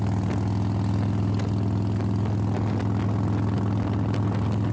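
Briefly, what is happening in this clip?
Motorcycle engine running at a steady cruising speed, a low even hum.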